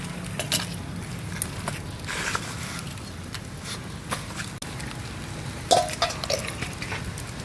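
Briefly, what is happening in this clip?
Charcoal fire crackling with scattered pops and clicks.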